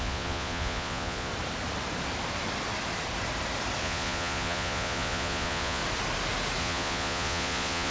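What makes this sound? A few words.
rain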